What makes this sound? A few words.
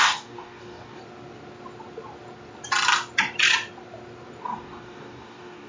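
adhesive tape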